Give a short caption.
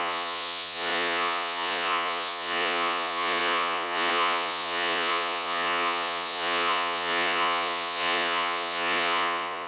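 Paint sprayer hissing as it sprays paint onto a wall.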